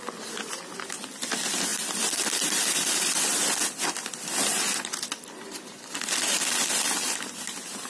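A thin crumpled sheet crinkling and rustling as it is handled and pulled. There are two longer bouts, one starting about one and a half seconds in and lasting about two seconds, and a shorter one near six and a half seconds in, with small scattered crackles between.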